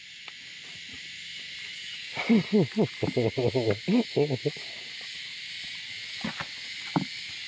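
Steady, high-pitched chorus of insects, with a man talking briefly in the middle.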